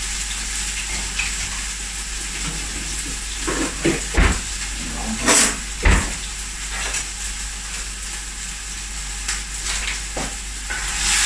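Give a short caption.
Onions and whole spices frying in oil in a large stainless-steel pot: a steady sizzle, broken by a few sharp metal knocks and clinks of a spoon against the pot.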